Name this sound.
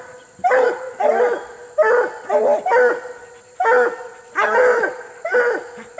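dog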